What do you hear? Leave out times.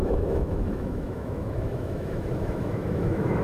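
Jet airliner passing low overhead on approach.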